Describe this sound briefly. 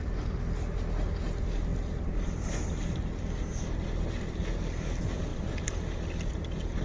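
Steady low rumble of a boat's idling engine with wind on the microphone.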